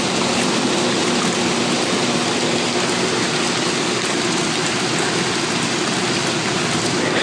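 Steady, faint rainfall, with scattered small ticks of drops.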